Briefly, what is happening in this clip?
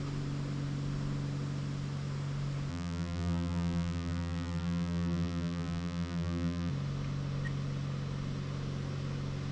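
Steady engine hum at a constant pitch, rising and falling a little in loudness.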